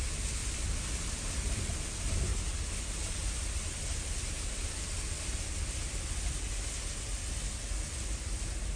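Jeep driving through a shallow stream and onto a dirt track, heard from inside the cabin: a loud, steady low rumble of engine and road noise with an even hiss over it.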